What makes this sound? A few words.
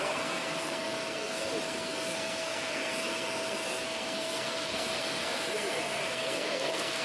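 turboprop aircraft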